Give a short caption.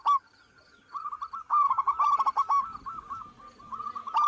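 Zebra doves (Indonesian local perkutut) cooing.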